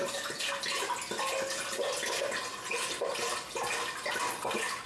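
Wine pouring from an upturned glass bottle into a stainless steel saucepan, a continuous splashing pour.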